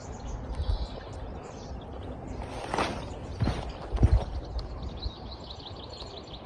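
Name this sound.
birds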